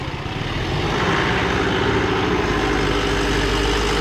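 Loaded Mahindra Bolero pickup's diesel engine running as the truck pulls away and drives close past, growing louder about half a second in.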